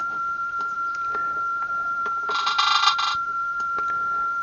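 Steady single tone from a shortwave receiver's speaker: a Garrett metal detector's 13.6 kHz transmit signal picked up by an Airspy HF+ Discovery and demodulated in upper sideband, an unmodulated carrier heard as one unchanging pitch just over a kilohertz. A short buzzy burst cuts in about two and a half seconds in and lasts under a second.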